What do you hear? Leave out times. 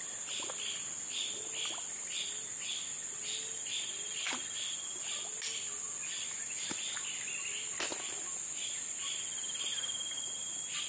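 Tropical forest insects droning steadily at a high pitch.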